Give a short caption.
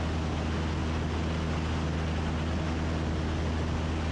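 Cessna 172's piston engine and propeller droning steadily at constant power, heard inside the cabin as a loud deep hum with rushing air noise.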